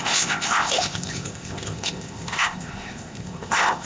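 Water splashing in a few short bursts, about four times, on a tiled washroom floor as someone washes.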